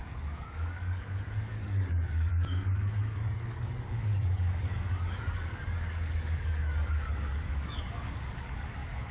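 Low, steady rumble of nearby road traffic, swelling from about half a second in as vehicles pass, with faint rising and falling tones above it.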